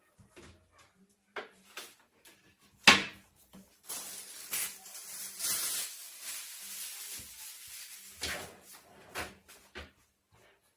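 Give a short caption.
Household clatter as things are picked up and set down on a table: a string of sharp knocks and clicks.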